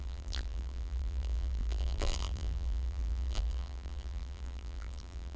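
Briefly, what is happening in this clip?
A few faint, scattered clicks.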